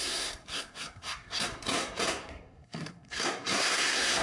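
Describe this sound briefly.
Cordless drill run in many short trigger bursts.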